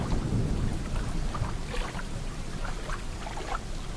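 Water lapping and sloshing against a shore: a steady wash with small scattered splashes.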